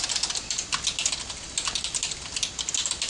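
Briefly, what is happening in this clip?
Computer keyboard typing: quick runs of keystrokes with short pauses between them.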